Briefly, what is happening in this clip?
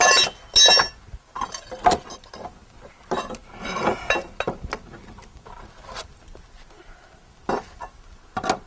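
Steel flat bar prying at a rotten wooden fence board: scattered metallic clinks and knocks as the bar shifts against the wood and nails.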